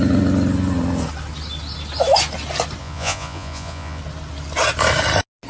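A dog growls low for about a second, then gives a short whine a second later. Near the end, after a cut, a husky starts a loud, wavering howl.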